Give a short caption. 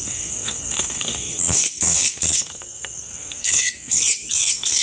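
Steady, high-pitched drone of a forest insect chorus, with a few faint clicks of handling.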